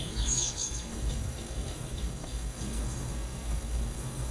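Small birds chirping in the background, several short high chirps in the first second and fainter ones after, over a steady low hum.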